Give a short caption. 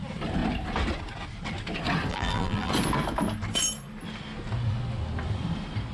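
Scattered metallic clinks and knocks.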